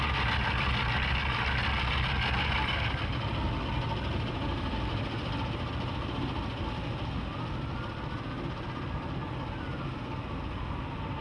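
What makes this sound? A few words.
outboard motor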